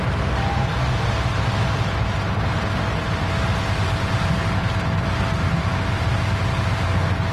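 Steady rushing noise with a low, fluttering rumble, typical of wind buffeting a camcorder microphone, with a faint steady tone underneath.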